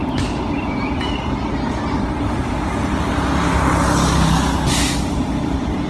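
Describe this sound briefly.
Hyundai coach's diesel engine idling steadily.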